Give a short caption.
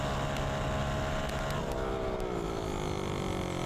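Mini bike's single-cylinder engine, fitted with a PWK28 flat-slide carburetor, pulling hard on a top-speed run.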